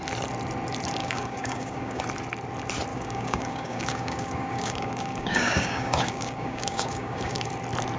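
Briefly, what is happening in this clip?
Hand potato masher working cooked russet potatoes in a mixing bowl: soft squishing with irregular clicks and knocks of the wire masher against the bowl.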